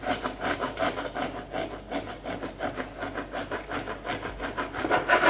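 Knife sawing through the crust and soft crumb of a homemade white toast loaf on a wooden cutting board: quick back-and-forth strokes, about four or five a second, with a louder stroke near the end.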